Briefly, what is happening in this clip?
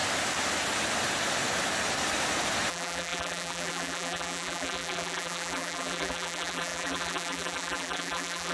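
Small waterfall: water rushing and splashing steadily down a sloping rock slab, a constant even roar of white water.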